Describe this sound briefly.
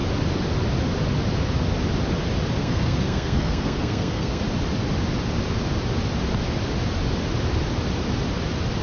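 Steady rush of a waterfall cascading over rocks.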